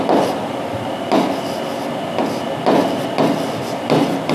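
Pen stylus on an interactive touchscreen board while handwriting: faint scratching and about eight irregular, short taps as the tip meets the screen.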